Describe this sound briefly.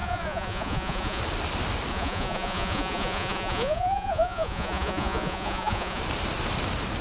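Steady wind buffeting the camera's microphone during parachute canopy flight.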